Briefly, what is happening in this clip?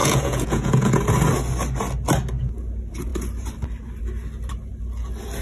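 Box cutter slicing through packing tape on a cardboard box.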